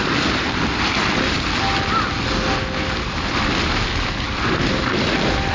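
Wind buffeting the microphone in a steady low rumble, with brief rustles of tent fabric being lifted and shaken out.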